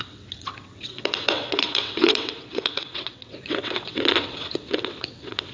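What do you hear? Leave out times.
Dry slate pieces being bitten and chewed close to the microphone.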